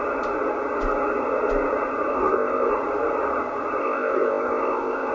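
Steady hiss of HF band noise from a Yaesu FTdx5000 transceiver's speaker on the 20-metre band in sideband mode, cut off above and below by the narrow SSB receive filter, with no voice signal coming through.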